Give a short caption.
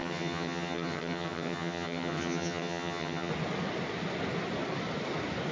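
Steady rushing of flowing water, with a few faint high chirps and faint voices in the background.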